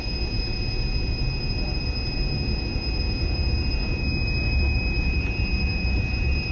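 Steady low machine rumble with a faint, constant high-pitched whine over it.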